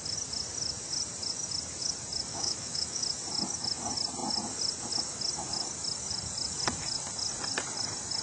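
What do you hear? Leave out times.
Chirping insects: a steady high-pitched trill.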